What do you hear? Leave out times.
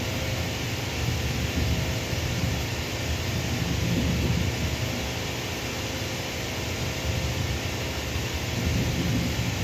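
Distant twin-engine jet airliner's engines rumbling as it rolls along the runway.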